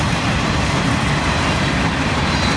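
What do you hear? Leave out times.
Cars of a CSX manifest freight train rolling past, a steady low rumble of steel wheels on the rails.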